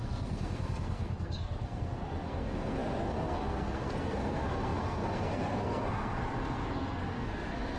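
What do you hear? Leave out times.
City street traffic heard from a moving bicycle, with a steady low wind rumble on the microphone.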